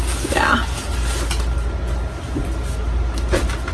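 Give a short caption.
Purses being handled and rummaged out of a cardboard box.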